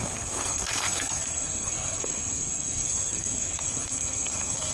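Insects calling in a steady high-pitched chorus, with a few short clicks and rustles about a second in and a single click near four seconds.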